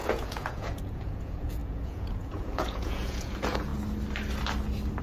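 Low steady rumble with a few faint, scattered clicks and taps; a faint steady hum comes in about halfway through.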